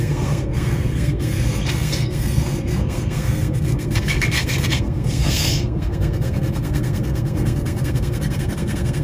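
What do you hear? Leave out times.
Graphite pencil shading on paper: faint, light scratchy strokes, with soft rubbing as the shading is smudged in with a finger. A low steady hum sits underneath.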